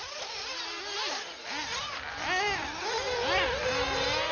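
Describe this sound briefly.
1:8-scale off-road RC buggy running on a dirt track, its small engine revving up and down again and again as the throttle opens and closes.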